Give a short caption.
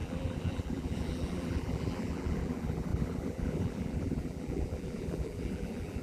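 Mercedes SLK 350 standing still while its folding hardtop retracts: a steady mechanical hum over an uneven low rumble.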